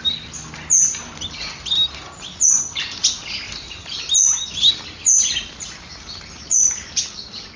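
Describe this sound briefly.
Aviary colony of small finches calling.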